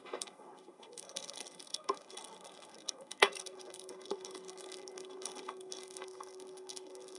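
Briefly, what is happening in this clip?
Paper being folded and creased by hand on a wooden table: faint rustling and crinkling with a few sharp taps or clicks.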